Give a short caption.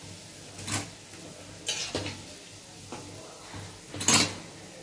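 A metal slotted spoon knocking and scraping against an iron kadai while fried fritters are lifted out of the oil: about five separate clinks.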